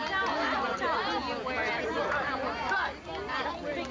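Several voices talking over one another: overlapping chatter from people at a youth softball game, with no single clear speaker.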